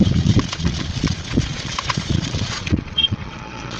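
Wind buffeting the microphone while riding along a road, with irregular low knocks and rattles from the ride over the road surface.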